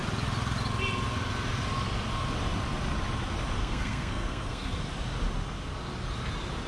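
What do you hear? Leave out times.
Street traffic: motor vehicle engines running and passing.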